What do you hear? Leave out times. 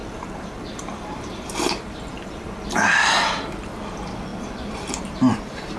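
A person eating miso soup.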